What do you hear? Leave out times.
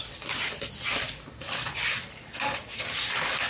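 Banknotes and bouquet wrapping rustling and tapping as they are handled.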